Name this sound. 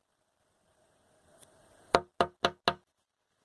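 knock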